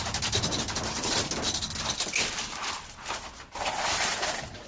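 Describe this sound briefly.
Steel trowel scraping and spreading wet, gravelly concrete mix.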